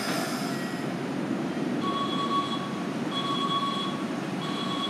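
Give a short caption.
Platform screen doors' warning beeps as the doors close.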